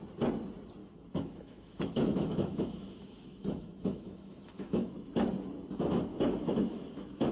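New Year's fireworks going off outside, heard through window glass: an irregular, continuous run of sharp bangs and crackles, roughly one to two a second, each with a short echo.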